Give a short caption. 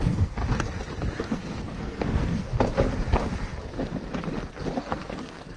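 Mountain bike riding down a rough trail: the tyres and bike rattle and knock over the bumps.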